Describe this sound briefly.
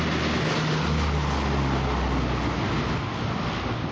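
Lockheed C-130 Hercules four-engine turboprop at takeoff power, its propellers giving a loud, steady drone as it runs down the runway and lifts off.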